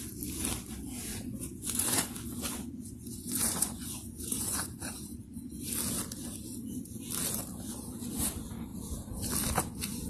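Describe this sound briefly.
Gloved hands tearing and rummaging through grass roots and soil in short, irregular rustling, crunching strokes, digging out a metal detector target from the turf. Faint overall.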